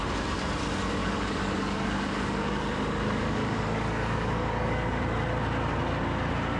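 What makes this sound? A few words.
engine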